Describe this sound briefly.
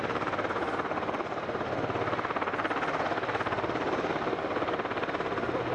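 UH-60J rescue helicopter running steadily: its turboshaft engines and rotor make a continuous loud rush with a low, pulsing rotor throb underneath.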